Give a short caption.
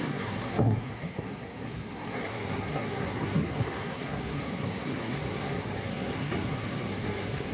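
Food being stirred in a non-stick pan with a wooden spatula: scraping and a few knocks against the pan, over a steady mechanical hum.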